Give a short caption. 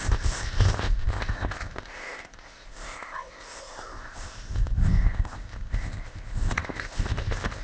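Dry grass rustling and crackling against a model rocket's onboard camera as it is found and picked up, with two long shouted calls from people nearby. Later, handling rumble and wind on the camera's microphone as the rocket is carried by hand.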